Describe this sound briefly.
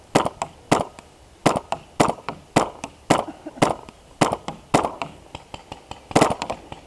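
Paintball markers firing.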